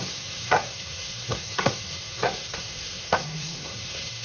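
Onions, carrots and garlic sizzling in a frying pan while a slotted spatula stirs them. About six short scraping taps of the spatula against the pan ride over a steady sizzle.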